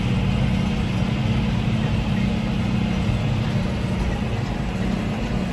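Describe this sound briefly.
Tractor engine running steadily at about 1,500 rpm under the load of a strip-till cultivator working the soil, heard from inside the cab as a constant low drone.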